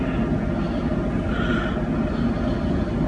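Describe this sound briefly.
Steady, low background noise of a small room.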